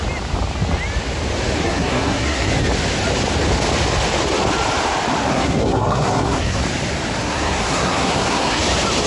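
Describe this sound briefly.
Ocean surf breaking on a sandy beach.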